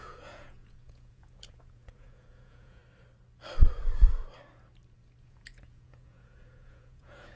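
A man breathing hard through his mouth against a hot-pepper burn, with faint breaths and one forceful blow out through pursed lips about halfway through that hits the microphone with a low rumble.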